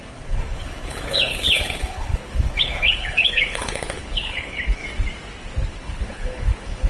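Red-whiskered bulbuls calling in short phrases of quick chirps, four times. About three and a half seconds in comes a brief flutter of wings as a bulbul shakes itself at the bird bath.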